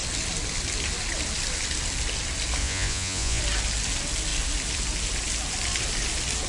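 Steady hiss of falling or running water, like light rain, with a low rumble under it and faint distant voices now and then; no distinct splashes stand out.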